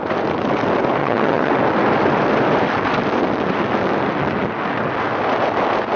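Steady wind rush over the microphone of a camera on a moving motorcycle, with the motorcycle's engine running underneath at cruising speed.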